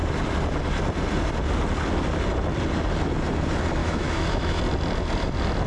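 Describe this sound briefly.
Honda Super Cub C125's single-cylinder four-stroke engine and exhaust running steadily while the bike rides along, with wind rushing over the microphone.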